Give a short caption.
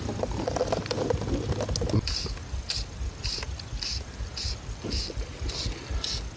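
Kayak paddle strokes.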